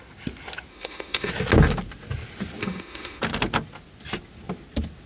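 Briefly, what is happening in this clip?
Hands handling a pair of Adam Audio SP-5 closed-back headphones on a desk: scattered soft knocks, rubs and clicks.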